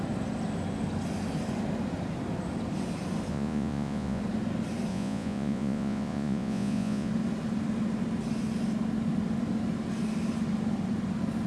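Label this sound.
engine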